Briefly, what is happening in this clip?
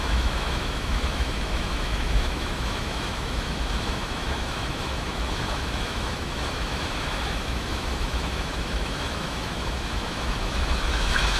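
Water rushing and splashing along the hull of a Drabant 27 sailboat moving fast under sail, with wind buffeting the microphone as a low rumble.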